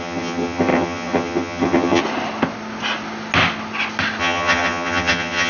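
Small clicks and taps of a phone and thin plastic opening tools being handled, with one sharper click about three and a half seconds in.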